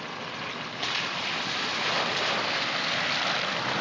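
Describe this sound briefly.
Toyota Hilux pickup with its 2.8-litre four-cylinder turbo-diesel driving past on a gravel and dirt track: engine and tyres on stones, with wind on the microphone.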